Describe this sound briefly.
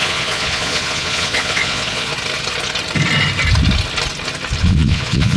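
Tortang talong, a grilled eggplant coated in beaten egg, is laid into hot oil in a wok and sizzles as it fries. The sizzle starts suddenly as it hits the oil and keeps going steadily.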